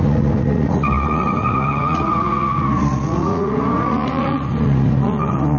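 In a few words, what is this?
car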